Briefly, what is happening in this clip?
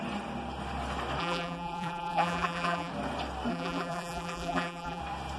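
Hitachi EX200 hydraulic excavator's diesel engine running steadily while the machine breaks down brick and concrete walls, with scattered knocks and crashes of falling rubble and a thin whine that comes and goes.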